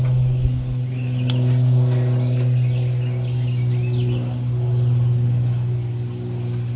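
Steady low hum of an electric bow-mount trolling motor running, with birds chirping over it and a sharp click about one and a half seconds in.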